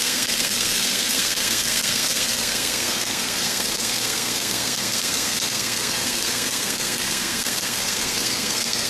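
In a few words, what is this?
frying pan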